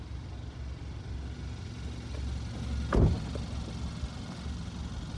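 A car door of a Hyundai ix35 is shut once, a single loud thud about two and a half seconds in, over a steady low rumble.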